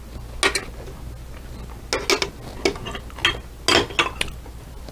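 Close-up mukbang eating sounds: scattered sharp, crisp clicks, about eight in a few seconds, from nacho chips being chewed and a fork working in a small plastic cup of cheese dip.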